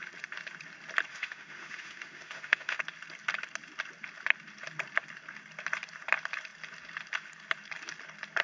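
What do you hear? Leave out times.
Underwater ambience: a steady hiss with many irregular sharp clicks and crackles.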